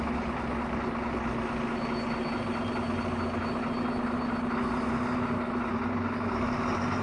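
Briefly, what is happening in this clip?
Irisbus Citybus city bus running along, its engine and drivetrain heard from inside the bus at the door. The sound holds steady.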